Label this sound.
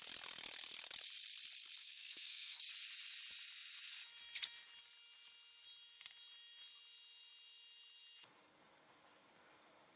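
welder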